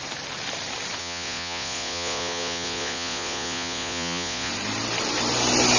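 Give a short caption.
Steady hiss of rain on a flooded street with shallow floodwater.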